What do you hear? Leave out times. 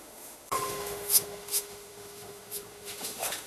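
A few light clicks.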